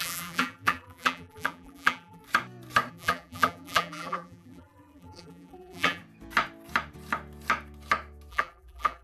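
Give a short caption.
Large kitchen knife slicing green onion and cabbage on a wooden cutting board.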